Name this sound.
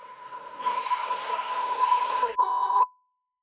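oscillating multi-tool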